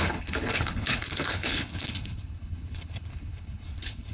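Small clear plastic jewellery bag crinkling in the hands as a necklace is taken out of it: a run of light crackles that stops about two seconds in.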